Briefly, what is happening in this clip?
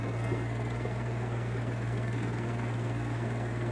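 Yanmar US300D compact tractor's diesel engine idling with a steady pulsing beat.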